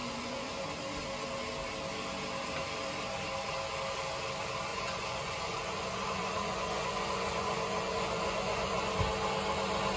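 Band sawmill machinery running with a steady hum and a constant hiss; a faint knock about eight and a half seconds in.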